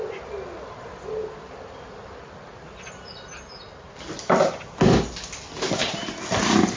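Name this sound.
cardboard box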